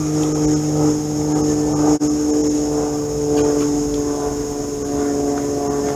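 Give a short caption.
A steady, high insect chorus of crickets over a low hum.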